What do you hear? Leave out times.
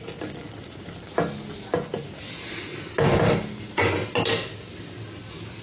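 Egg, potato and cauliflower curry sizzling in a metal kadai while a spatula stirs it, scraping and knocking against the pan.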